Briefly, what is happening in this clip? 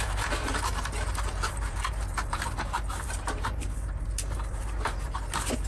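Handling noise: alarm cables rustling and clicking against plastic trunking and the panel's plastic housing as they are sorted and fed to the terminals, many small irregular taps and clicks over a steady low rumble.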